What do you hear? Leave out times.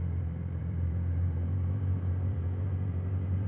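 Honda Today 50cc scooter's four-stroke single-cylinder engine running under way, heard from inside the under-seat storage compartment.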